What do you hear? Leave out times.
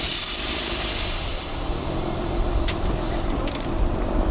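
Mercedes-Benz 8x8 trial truck's diesel engine revving hard under load.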